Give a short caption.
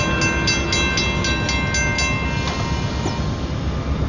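Diesel locomotive of a Florida East Coast train approaching.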